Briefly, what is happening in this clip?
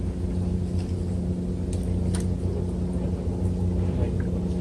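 Steady low engine hum with an even, unchanging pitch, with a few faint clicks and taps over it.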